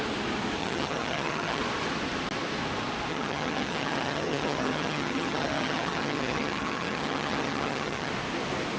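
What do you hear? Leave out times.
Steady rushing background noise of a hotel's indoor public space, with faint, indistinct voices in the distance.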